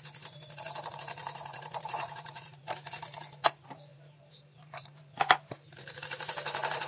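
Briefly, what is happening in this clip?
Wire whisk beating cream and condensed milk in a glass bowl.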